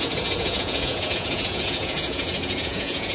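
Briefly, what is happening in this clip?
Live-steam garden-railway train rolling along the track.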